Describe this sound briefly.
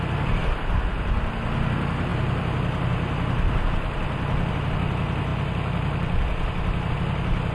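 Motorcycle engine running at a standstill amid traffic.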